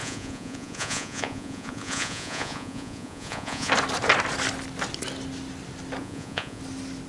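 Sheets of printed paper rustling and flipping as they are leafed through, in scattered bursts with the loudest about four seconds in. A faint steady hum runs underneath.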